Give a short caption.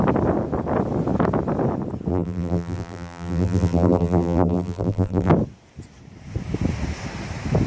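Wind buffeting a mobile phone's microphone in irregular gusts.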